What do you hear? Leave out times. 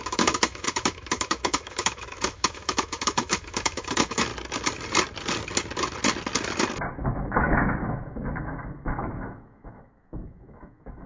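Arc Bahamut and Maximum Garuda Beyblade tops spinning in a clear plastic stadium, clattering against each other in rapid clicks that thin out as they slow and stop. After a quiet stretch with a few light clicks.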